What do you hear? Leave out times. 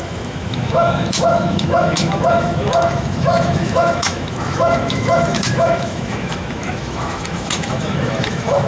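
A dog barking in quick runs of short, high yaps, several runs in a row. Over it come sharp metallic clicks, about a dozen, from pliers working the pin lock on a cable-actuated disc brake caliper.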